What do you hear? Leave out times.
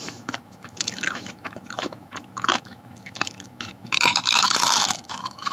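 A person biting and chewing thin, crisp vegetable crackers.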